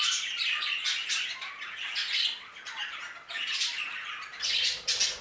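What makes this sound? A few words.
budgie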